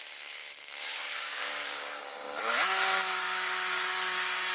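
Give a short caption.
The small gas engine of a Woodland Mills HM122 portable band sawmill running under throttle, its pitch dropping and climbing back several times, over a steady cutting hiss.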